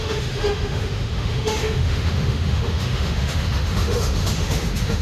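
Coal hopper cars of a freight train rolling past at close range: a steady low rumble of steel wheels on the rails, with a wavering tone that comes and goes and a couple of brief clanks.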